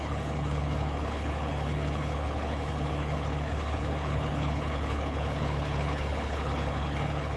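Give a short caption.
Steiger four-wheel-drive tractor's diesel engine idling.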